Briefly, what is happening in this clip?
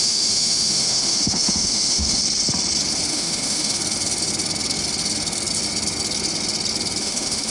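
Eastern diamondback rattlesnake rattling its tail, a defensive warning.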